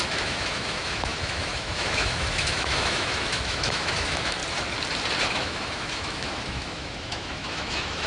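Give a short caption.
Steady rain falling, with scattered sharp drops ticking on a nearby surface.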